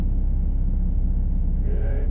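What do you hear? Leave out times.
Excavator diesel engine running steadily, heard from inside the cab.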